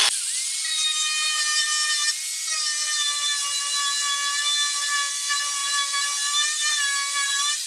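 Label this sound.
angle grinder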